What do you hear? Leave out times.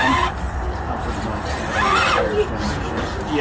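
Electric RC rock crawler on an Axial SCX10 II chassis with a Vanquish frame, driving over rocks: its motor and drivetrain running as the tyres scrape and clatter on stone.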